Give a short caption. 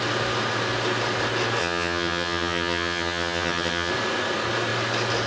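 Dual-extruder 3D printer running.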